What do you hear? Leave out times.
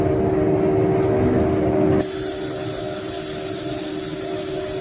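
Toilet paper rewinding line running at about 300 metres per minute, a steady machine hum of several level tones.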